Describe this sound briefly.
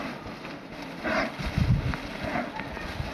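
Wind buffeting the microphone.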